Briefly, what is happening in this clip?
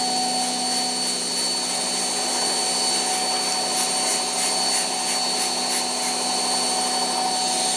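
Pro Action A105QW front-loading washing machine on a test spin after repair, its drum spinning at a steady speed. The motor gives a steady whine over a mechanical hum, with no rise or fall in pitch.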